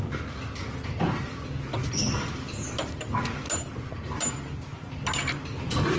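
Scattered sharp metallic clinks and knocks of hand tools being handled against engine metal, a few with a brief high ring, over a low steady hum.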